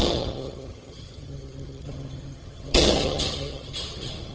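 Airsoft gunfire echoing in a large indoor hall: one sharp crack at the start, then a louder crack about three seconds in, followed by several quicker ones.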